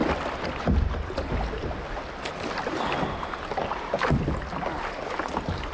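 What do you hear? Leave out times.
Kayak on the move: irregular paddle strokes and knocks against the hull.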